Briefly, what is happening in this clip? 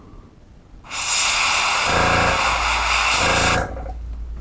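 Gravity-feed airbrush spraying paint: three spells of hissing air.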